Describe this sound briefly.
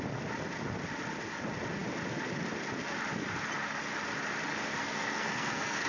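Tümosan 5275 tractor's diesel engine running steadily under load while its Türkay drum mower spins, cutting standing triticale. It is a loud, unbroken mix of engine noise and mower hum, with a faint steady whine.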